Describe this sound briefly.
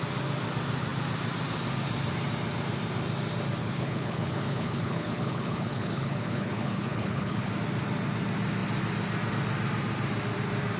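A ship's machinery running with a steady low drone under a constant broad noise, unchanged throughout.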